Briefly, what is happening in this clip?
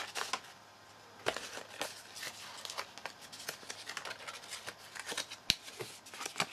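Packaging being handled: cardboard box flaps opened and plastic bags and paper notes rustled and crinkled.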